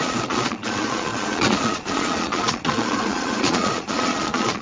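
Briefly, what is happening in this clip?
Printer running a print job.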